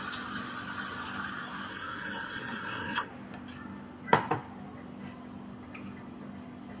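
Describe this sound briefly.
Espresso machine steam wand.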